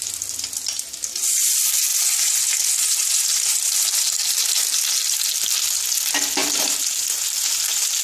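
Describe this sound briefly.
Batter-coated brown bread sandwiches frying in hot oil in a kadai.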